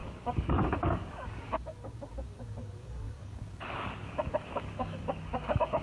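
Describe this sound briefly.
Chickens clucking in quick runs of short notes.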